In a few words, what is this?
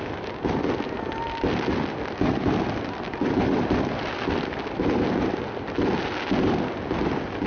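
fireworks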